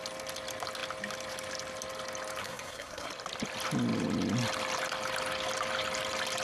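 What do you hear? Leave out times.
Water running steadily down a VDR mini sluice box over its vortex riffle mat.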